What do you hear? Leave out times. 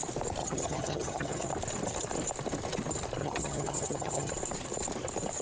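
Horses' hooves clopping and a horse-drawn covered wagon rattling along a dirt road: a dense, steady run of clops and knocks with a steady high hiss above.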